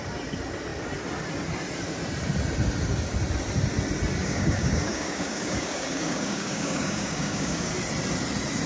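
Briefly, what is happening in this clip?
Tinkerbell-class 7.25-inch gauge miniature steam locomotive running into the platform with a continuous hiss of escaping steam.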